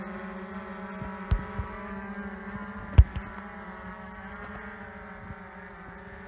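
Quadcopter drone hovering, its propellers giving a steady multi-toned buzz that dips slightly in pitch near the end. Two sharp knocks cut through it, about one and a half seconds in and about three seconds in, the second the loudest.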